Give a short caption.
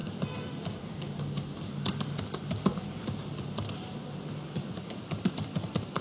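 Computer keyboard being typed on.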